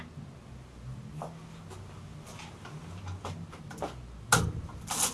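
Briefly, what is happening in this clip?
Scattered clicks and taps of a screwdriver working at the copper windings of an electric motor stator held in a vise, freeing a hacksaw blade that has jammed in the cut.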